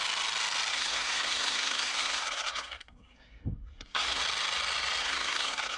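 Cordless battery hedge trimmer running in two bursts: one of about three and a half seconds, then after a short pause with a single knock, another of about two seconds.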